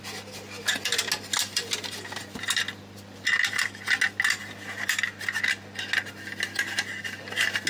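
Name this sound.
oil lamp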